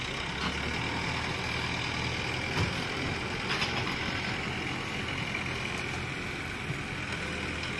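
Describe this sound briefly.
Mahindra Arjun Ultra tractor's diesel engine running at low speed under load, hauling two trailers heavily loaded with sugarcane.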